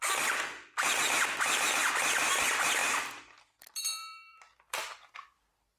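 Rapid automatic gunfire: a short burst, then a sustained rattle of about two and a half seconds. Then a brief chime of several steady tones and a single knock.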